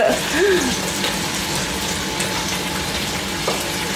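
Pork sausages and bacon sizzling steadily in a frying pan as they brown, with the odd faint pop.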